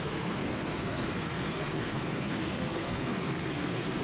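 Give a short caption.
A steady chorus of insects, a continuous high-pitched drone.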